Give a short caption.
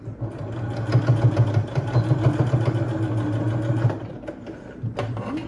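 Domestic electric sewing machine stitching through cotton face-mask fabric.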